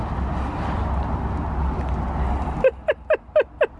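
Steady outdoor background noise with a low rumble. About two and a half seconds in, a quick run of about eight short, loud calls follows, roughly four a second, each call dipping in pitch.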